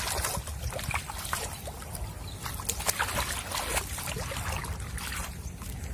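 Shallow water splashing and sloshing as someone wades through it and grabs at a fish by hand, with a steady low rumble underneath.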